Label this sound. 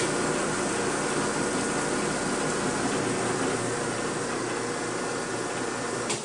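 motor-generator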